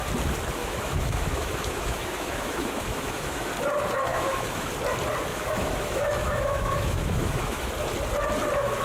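Outdoor ambience: a steady low rumble of wind on the microphone, under a pitched call that repeats several times, each lasting from under a second to about a second and a half.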